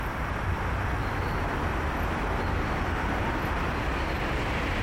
Berlin Wall of Sound, Potsdam Griebnitzsee under railway bridge, August-Bebel-Strasse 120909